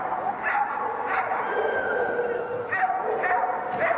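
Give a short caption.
Dogs barking and whining again and again, with the murmur of people talking in the background.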